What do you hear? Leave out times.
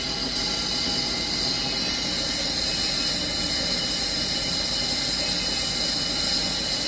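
Bench brake lathe turning a 2020 Hyundai Palisade rear brake rotor while the twin cutting bits skim both faces: a steady metallic machining sound with several high, ringing tones over the lathe's running motor.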